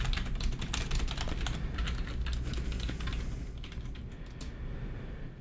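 Typing on a computer keyboard: a rapid run of key clicks that thins out near the end.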